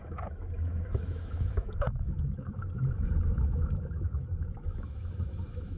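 Steady low rumble with a haze of noise over it, and a few sharp clicks near the start and about one and a half seconds in.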